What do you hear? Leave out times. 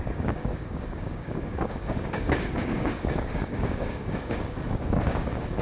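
Mumbai suburban EMU train running at speed, heard from aboard: a loud rumble and wind with rapid, irregular clacking of the wheels over rail joints and points.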